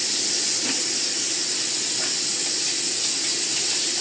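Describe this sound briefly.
Kitchen faucet running steadily, its stream splashing onto a cat being washed in the sink: a constant hiss of water.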